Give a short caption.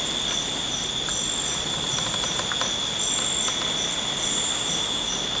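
Insect chorus: one steady high trill runs throughout, and several still higher chirping calls swell and fade over it.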